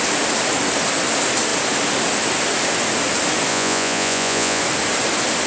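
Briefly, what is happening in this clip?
Monsoon rain falling steadily, a dense, even hiss with no thunder or single drops standing out.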